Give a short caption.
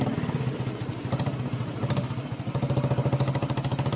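Motorcycle engine idling with a steady, rapid, even thump.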